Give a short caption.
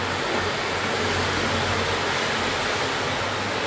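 Steady rushing background noise with a faint low hum under it. No shot, click or impact stands out.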